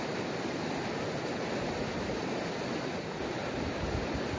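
River water rushing over rocks: a steady hiss of flowing water.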